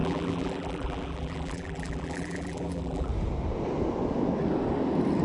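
Wind rumbling on the microphone over breaking surf and wash on the beach.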